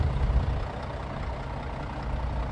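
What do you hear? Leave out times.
Scania S500 truck's 13-litre straight-six diesel idling steadily.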